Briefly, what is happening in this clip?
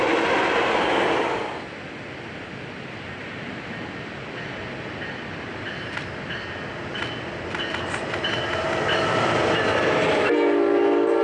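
Passenger train horns and passing railcars.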